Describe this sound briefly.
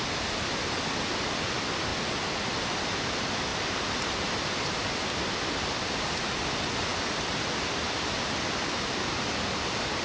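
Fast-flowing mountain river running over rocks in rapids: a steady, unbroken rush of water.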